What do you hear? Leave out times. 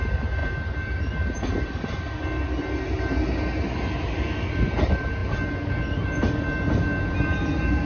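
Amtrak Superliner bilevel passenger cars rolling past close by: a steady rumble of steel wheels on rail with clickety-clack over the rail joints, and a thin steady whine above it.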